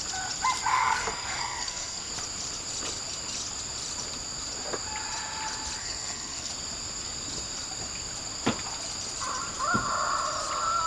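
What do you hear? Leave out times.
A steady, high-pitched chorus of insects shrilling without a break.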